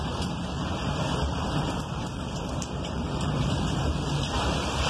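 Cyclone storm surf against a concrete sea wall with strong wind: a steady rushing noise with a low rumble.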